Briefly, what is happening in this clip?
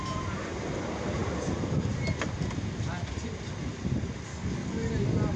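Passenger train running, heard from an open coach window: a steady rumble of the wheels on the rails mixed with wind, with a few sharp clicks from the track.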